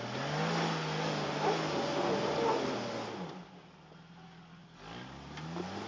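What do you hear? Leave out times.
Jeep TJ engine revving in repeated bursts as it climbs a steep, rutted off-road track, the pitch rising with each push of the throttle.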